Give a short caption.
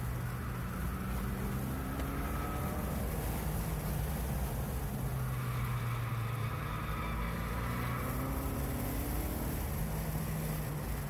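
2016 Ford Focus RS's turbocharged 2.3-litre four-cylinder engine heard from inside the cabin while driven hard through corners, its note rising and falling as the throttle goes on and off, over steady road noise.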